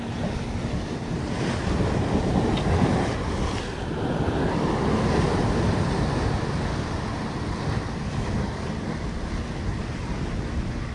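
Sea surf breaking and washing over a rocky shoreline, swelling louder a couple of times, with wind buffeting the microphone.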